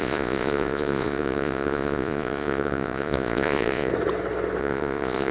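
Steady hum of the boat's motor running at idle, with water splashing and sloshing against the hull as a hooked bull shark thrashes at the surface alongside.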